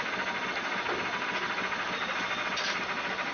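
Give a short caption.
The 1859 steam yacht Gondola under way: a steady noisy running sound with a faint steady tone and two sharp clicks.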